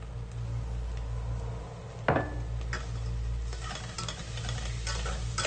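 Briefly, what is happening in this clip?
Onion and garlic frying in sunflower oil in an aluminium pot, stirred with a fork that scrapes and clinks against the metal.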